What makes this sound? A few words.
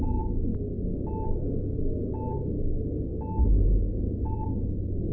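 patient monitor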